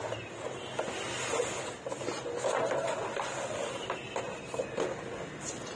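Handling noise as a wooden board and paper are shifted on a concrete floor: irregular taps, knocks and light scrapes, some with a short ring.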